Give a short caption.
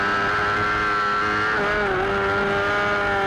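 A Suzuki GSX-R600 race bike's inline-four engine running hard at high revs through a racing lap.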